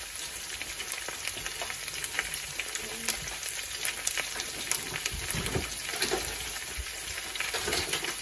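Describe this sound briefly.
Chicken thighs, potatoes, carrots and onions frying in a pan, a steady sizzle with frequent small crackles.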